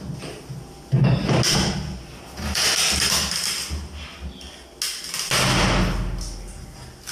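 Claw hammer prying and knocking at an old wooden kitchen cupboard frame as it is torn out: a series of sharp wooden knocks and cracks, the loudest a little past two-thirds of the way through.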